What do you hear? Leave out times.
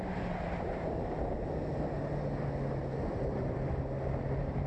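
Suzuki GSX-R sportbike engine pulling under way at road speed, its pitch rising and falling with the throttle.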